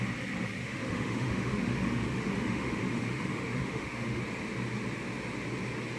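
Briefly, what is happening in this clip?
Steady indoor background noise: a continuous low hum with an even hiss, unchanging throughout.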